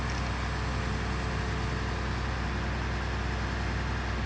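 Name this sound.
crane engine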